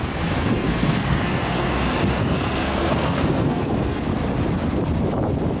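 Steady road traffic passing on a multi-lane city street, mixed with wind buffeting the microphone.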